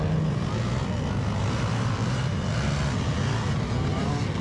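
Several motocross dirt bike engines running and revving on the track, blending into one steady, loud engine sound.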